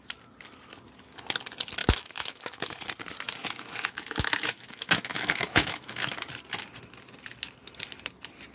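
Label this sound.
plastic packaging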